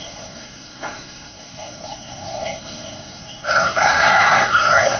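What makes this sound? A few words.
animal call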